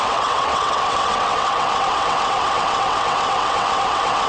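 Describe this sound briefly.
Model train locomotive running on its track close to the microphone: a loud, steady drone from its motor and wheels.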